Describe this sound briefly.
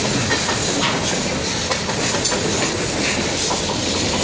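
Freight cars of a long train rolling past at close range: a steady rumble of steel wheels on the rails, with sharp clacks as the wheels cross rail joints.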